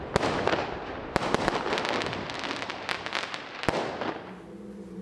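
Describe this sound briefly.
Aerial fireworks going off: many sharp bangs and crackling bursts in quick succession.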